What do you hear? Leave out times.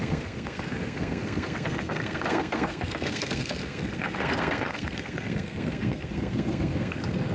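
2008 Intense Tracer full-suspension mountain bike riding down a rocky trail: a continuous clatter of tyres over loose stones, with the chain and frame rattling at each knock.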